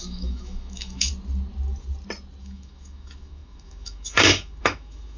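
Side cutters snipping through the thin sheet-metal front shield of an EM80 magic eye tube: two sharp snaps about half a second apart near the end, the first the louder. Faint handling clicks come before them.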